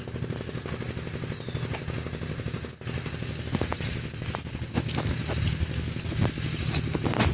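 Chinese diesel engine running steadily at a fast, even beat, with a few sharp clicks and knocks over it in the second half.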